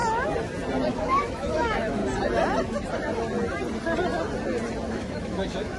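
Crowd chatter: many people talking at once, with a higher wavering voice near the start.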